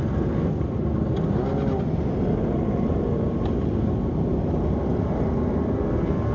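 Many sport motorcycle engines running together in a packed group moving off at walking pace, a steady, dense rumble, with the rider's own Kawasaki Ninja close to the microphone.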